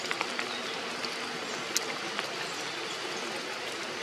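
Steady rain falling on forest foliage, with a few sharp drops ticking on leaves.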